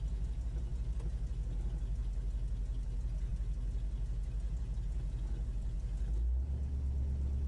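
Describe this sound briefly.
1967 Chevy II Nova panel wagon's engine heard from inside the cabin, running with a deep, low rumble.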